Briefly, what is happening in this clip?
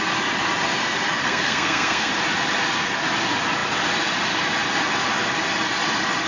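Yellowstone steam vent (fumarole) venting steam with a loud, steady hiss.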